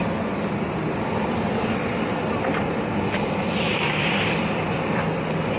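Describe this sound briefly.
JCB backhoe loader's diesel engine running steadily under load while the backhoe arm digs soil.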